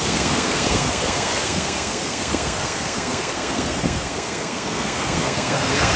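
Rough surf at high tide: waves breaking and washing up the sand and around rocks, with wind buffeting the microphone. The wash swells louder about five and a half seconds in.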